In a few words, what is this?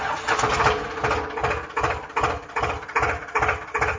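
engine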